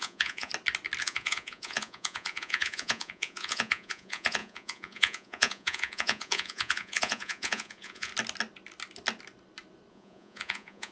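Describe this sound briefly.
Fast typing on a compact mechanical keyboard fitted with Gateron optical switches.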